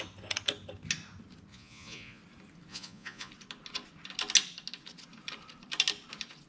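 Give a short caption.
Scattered light clicks and taps of small metal parts and tools being handled while a cover is screwed onto a small diesel engine's crankcase.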